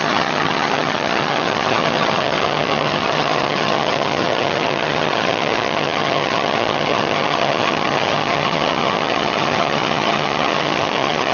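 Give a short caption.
Floodwater flowing fast, a steady, even rush of moving water.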